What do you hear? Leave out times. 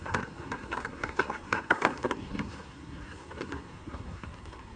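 Wet nylon cast net being handled over a bucket: rustling mesh and short clicks from its lead weights.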